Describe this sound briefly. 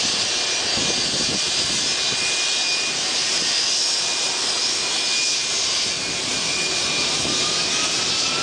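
Boeing 757 jet engines at takeoff power during the takeoff roll and liftoff.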